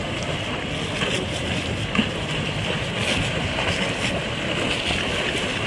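Steady wind buffeting the microphone over choppy water lapping, with a single brief knock about two seconds in.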